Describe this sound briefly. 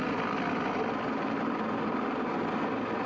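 Helicopter hovering overhead during a hoist rescue, its rotor and turbine engine running as a loud, steady, unbroken noise.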